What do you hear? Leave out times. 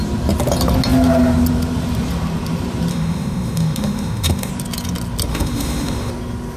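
Scattered small metallic clicks and clinks as a car engine computer's metal case and circuit board are handled and turned over on a workbench, over a steady electrical hum.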